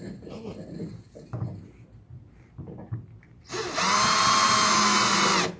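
Cordless drill driving a small stainless steel screw into a pedal boat's plastic hull: a steady motor whine for about two seconds, starting a little past halfway and cutting off suddenly. Before it come faint clicks as the screw is set on the bit.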